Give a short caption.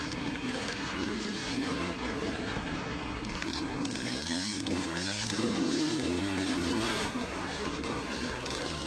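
Yamaha YZ250 single-cylinder two-stroke dirt bike engine running under riding load, its pitch rising and falling again and again as the throttle is worked along a rutted trail.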